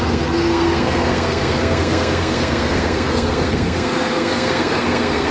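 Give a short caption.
A Kobelco hydraulic excavator's diesel engine working steadily under load, its tone shifting now and then as the boom swings and dumps dirt into a dump truck.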